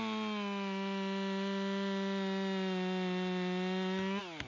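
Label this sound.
chainsaw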